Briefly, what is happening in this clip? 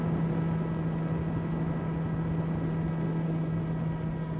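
Camera drone's electric motors and propellers humming steadily, heard from on board the aircraft: one low steady pitch with a stack of higher tones above it.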